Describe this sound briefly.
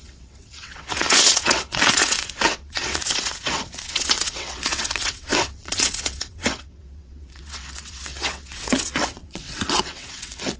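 Hands squishing, stretching and folding a purple jelly-icy hybrid slime, making a dense, irregular run of crackles and small bubble pops as trapped air bursts. A few brief silences break it up.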